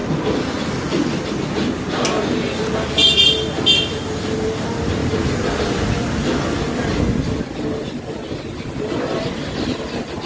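Steady traffic noise with two short horn toots about three and a half seconds in.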